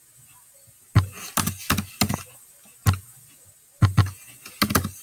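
Keys being typed on a laptop keyboard close to the microphone: about ten irregular clacks in small clusters, each with a dull thump under the click, starting about a second in.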